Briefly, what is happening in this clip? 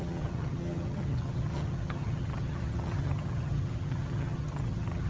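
Kitten purring, a faint low steady rumble, with scattered faint clicks.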